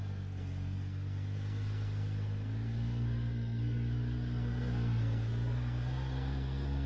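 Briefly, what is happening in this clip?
Quad bike (ATV) engine running under load as it is ridden.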